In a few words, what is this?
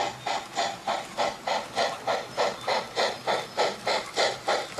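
steam locomotive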